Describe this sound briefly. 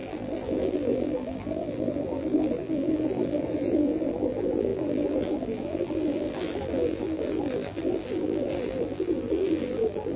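Many domestic pigeons cooing together in a loft, a continuous low chorus.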